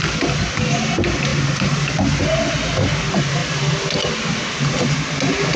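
Screwdriver working the screws of a metal door knob as it is fitted: irregular small metallic clicks and ticks, over a faint low hum.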